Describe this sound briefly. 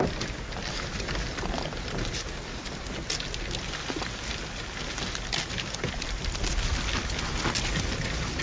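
Kayaks and their gear being readied on a wheeled kayak cart on asphalt: scattered clicks and knocks of fittings and gear being handled.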